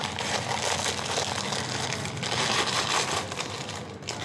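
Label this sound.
plastic wrapping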